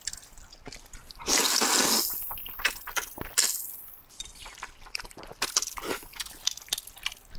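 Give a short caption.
Close-miked slurping of thick wheat noodles in mushroom-and-pork sauce: several long, loud slurps spread through, with quieter wet chewing and small clicks between them.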